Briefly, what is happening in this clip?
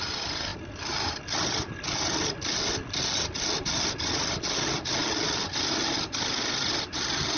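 Turning tool cutting the spinning wood of a vase blank on a wood lathe: a continuous scraping, rasping cut.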